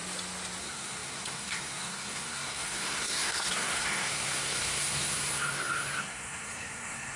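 Clinks and knocks of metal engine parts being handled on a stripped-down diesel engine block, with a louder cluster of clinks about two and a half seconds in. A steady low hum runs underneath, and a rushing noise rises in the middle and cuts off suddenly about five and a half seconds in.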